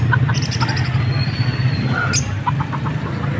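A steady low engine hum, like a vehicle idling, with scattered short chirps from small caged birds and a few light clicks.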